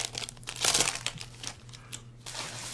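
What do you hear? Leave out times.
A small cardboard trading card box being torn open by hand, with crinkling wrapper, sharp clicks and rustling as the box and cards are handled.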